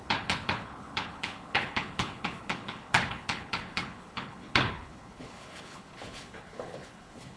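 Chalk tapping on a blackboard as characters are written: a quick run of sharp taps, several a second, for about five seconds, then only a few faint taps.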